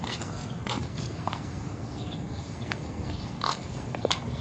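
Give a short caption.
Footsteps of a person walking on a sidewalk, heard as soft, irregular taps, with the rustle and knocks of a phone being handled while walking.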